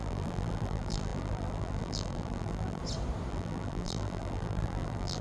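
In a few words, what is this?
sparrow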